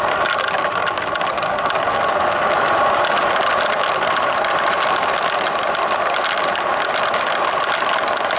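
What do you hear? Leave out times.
Many marbles rolling down plastic rain-gutter and wooden marble-run tracks: a steady rolling rumble thick with small clicks and clatters as the balls knock together and against the track.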